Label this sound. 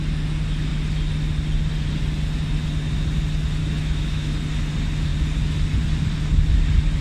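locomotive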